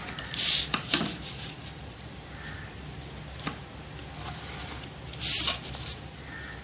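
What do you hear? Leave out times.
A plastic circle template being moved about and set down on drawing paper while a pencil traces a circle through it: two short scratchy rushes and a few sharp clicks.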